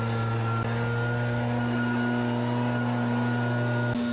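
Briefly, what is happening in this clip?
RedMax EBZ8560 backpack leaf blower's two-stroke engine running steadily at full throttle while blowing leaves.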